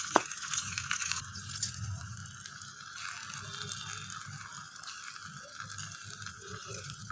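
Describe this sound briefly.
Chopped tomato and onion sizzling in oil in a miniature clay pot while being stirred with a tiny wooden spoon.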